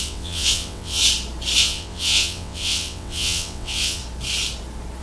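Straight razor scraping stubble off a lathered jaw and neck in short, even strokes, about nine of them at roughly two a second.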